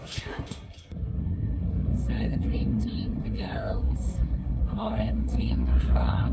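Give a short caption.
Knocking and clatter as cattle are herded through a yard toward a livestock lorry.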